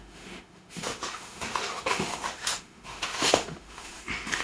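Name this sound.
plastic packaging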